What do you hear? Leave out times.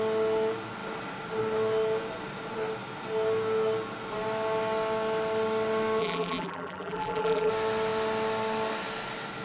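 CNC milling machine's end mill cutting a steel block at high speed.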